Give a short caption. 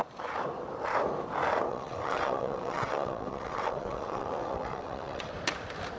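Skateboard wheels rolling on asphalt, a steady gritty rumble broken several times by sharp clacks of the board popping and landing.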